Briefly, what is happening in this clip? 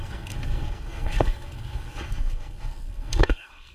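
Mountain bike riding fast down a dirt trail: a steady rumble of tyres and wind on the bike-mounted microphone, with the frame, chain and suspension rattling and sharp knocks over bumps.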